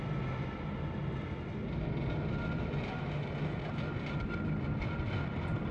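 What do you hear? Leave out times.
Roundhouse turntable turning with a small diesel shunter aboard: a steady low mechanical hum with a faint high whine over it.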